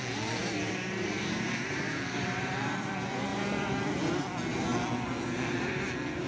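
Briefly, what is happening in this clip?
Several vintage motocross motorcycles racing, their engines revving up and down over one another without a break.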